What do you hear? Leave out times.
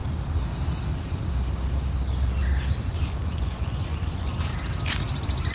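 Three sharp clicks as the leather blade guard is worked off a Flexcut drawknife.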